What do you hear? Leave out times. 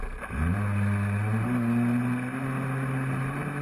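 Overlander 5045 720KV brushless outrunner motor on 6S, driving a 3D-printed jet drive in an RC model jet boat and heard from on board: a steady electric motor whine over rushing water.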